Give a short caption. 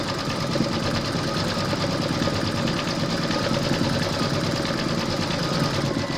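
Computerised embroidery machine stitching steadily, its needle going up and down at a rapid, even rate while it fills in a small circle with stitches.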